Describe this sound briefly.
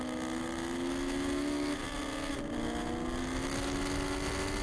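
2003 Yamaha R1's inline-four engine running hard at high revs.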